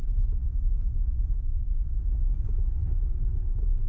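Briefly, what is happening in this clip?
An off-road vehicle driving up a rocky gravel trail: a steady low rumble of engine, tyres and drivetrain.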